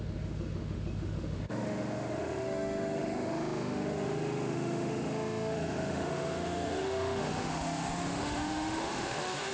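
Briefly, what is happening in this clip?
S550 Ford Mustang making a pull on a chassis dyno.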